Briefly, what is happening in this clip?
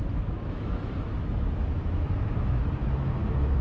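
Car driving on city streets: a steady low rumble of engine, tyre and wind noise.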